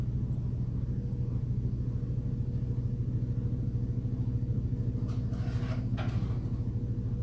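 Steady low background hum with a fast flutter, which the host apologises for as loud background noise. A few faint clicks come about four and a half to five and a half seconds in.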